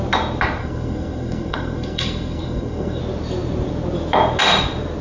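Small hard clicks and clinks from a small speaker and circuit-board parts being handled: two about half a second in, two more around two seconds, and the loudest pair near the end, over a steady low hum.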